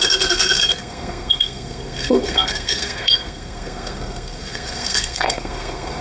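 Folded paper slips rattling inside a glass mason jar as it is shaken, a rapid clinking rattle that stops about a second in. After that come only a few faint clicks and rustles.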